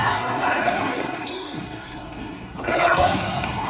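Volleyball match play in a reverberant gym: one sharp smack of a hand on the ball about three seconds in, with players and spectators shouting around it.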